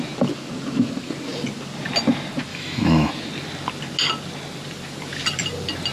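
Cutlery clinking against a plate as baked catfish is eaten: a handful of separate sharp clinks, the loudest about three and a half seconds in.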